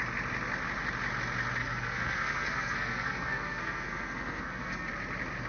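Vehicle engine running steadily under a constant rushing noise, with a low hum that drops out after a couple of seconds and returns near the end.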